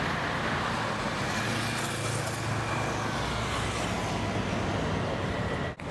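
City street traffic: a steady rumble of passing cars and engines, dropping out for a moment about six seconds in.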